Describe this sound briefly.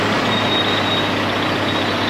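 Heavy earthmoving machinery running.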